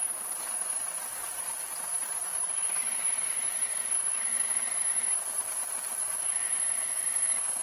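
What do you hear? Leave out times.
Light clicks as a carbide-tipped hole saw is fitted in a milling machine's drill chuck.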